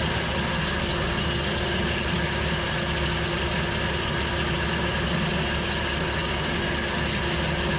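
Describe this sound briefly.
Tractor engine running steadily while a tractor-drawn rock picker's chain conveyor works through lumpy soil and stones, a continuous mechanical din with a few steady tones in it.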